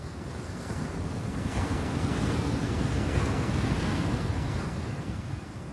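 A rushing, surf-like noise that swells to its loudest about two and a half to three and a half seconds in, then fades away.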